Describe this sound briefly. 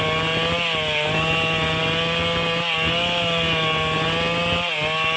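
Stihl MS 382 two-stroke chainsaw ripping lengthwise through a log at full throttle.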